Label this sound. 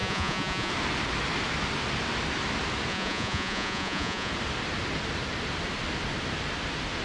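waterfall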